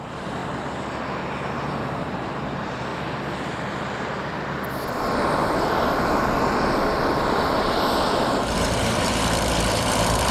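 Propeller aircraft engines running on the ground, in short clips cut together: the sound changes abruptly about five seconds in and again near nine seconds, then cuts out near the end.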